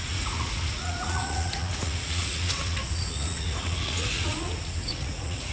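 Rural outdoor ambience: a steady high insect drone with a few short bird chirps scattered through it, over a low hum that pulses evenly a few times a second.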